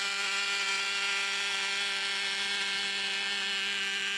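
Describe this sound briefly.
Thunder Tiger .12 two-stroke nitro glow engine of a G-scale live diesel-electric locomotive running steadily at a high pitch on its first firing and test run.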